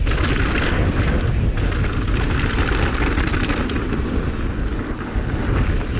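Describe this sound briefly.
Wind buffeting the microphone of a camera worn by a mountain biker at speed, a loud continuous rumble, mixed with the hiss of tyres on a dirt trail and scattered knocks and rattles from the bike over bumps.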